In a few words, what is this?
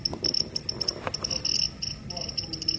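Geiger counter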